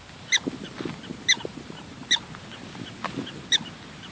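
Black-tailed prairie dog giving four short, sharp, high-pitched barks at uneven intervals of about a second.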